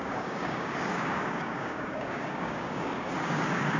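Ice hockey rink ambience during play: a steady hiss of skates on the ice and the open rink, with a few faint clicks.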